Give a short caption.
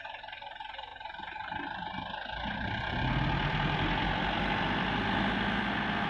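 The diesel engine of a Mitsubishi Fuso Canter dump truck idles.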